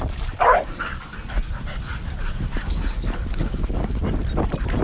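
A dog gives a short bark or yelp about half a second in, over steady low rumbling and rubbing noise from a camera strapped to a moving dog's back.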